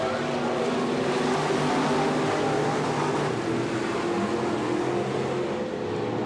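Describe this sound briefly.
Several IMCA Sportmod dirt-track race cars' V8 engines running at speed around the oval, their overlapping engine notes rising and falling as the cars pass and lift through the turns.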